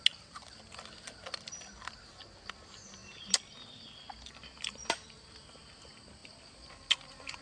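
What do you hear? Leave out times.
Eating sounds of grilled chicken being torn and chewed: sharp, irregular mouth smacks and clicks, a dozen or more. Under them, insects drone high and steady, with short chirps.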